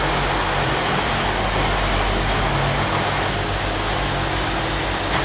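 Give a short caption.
Automatic deodorant-stick assembly machine running, its vibratory bowl feeders and turntable stations making a steady mechanical drone over a constant low hum.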